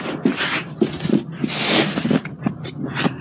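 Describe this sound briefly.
Cats scuffling close to the microphone and hissing.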